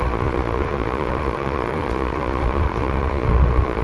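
A steady mechanical hum with faint steady tones, under irregular low thumps that come in a cluster near the end.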